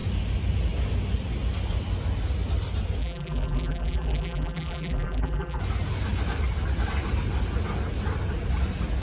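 Freight train cars, covered hoppers and then tank cars, rolling past on the rails: a steady low rumble with a few faint wheel clicks in the second half.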